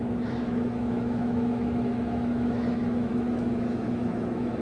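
Ventilation fan running with a steady hum, one steady tone standing out over an even whirring noise.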